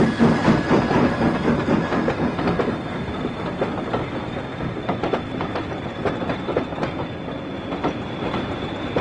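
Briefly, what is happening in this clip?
Lambton Colliery 0-6-2 tank engine No. 29 pulling away with its train: slow, loud exhaust beats over steam hiss, quickening steadily to a rapid chuff.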